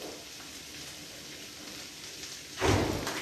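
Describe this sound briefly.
Diced potatoes frying in oil and butter in a stainless steel skillet, a steady low sizzle. Scattered clinks and knocks of kitchenware being handled.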